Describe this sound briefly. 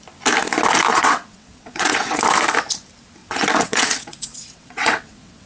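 Coins dropped one at a time into a homemade cardboard coin-sorting machine, each running down its cardboard ramp and clinking onto the coins already collected in its compartments.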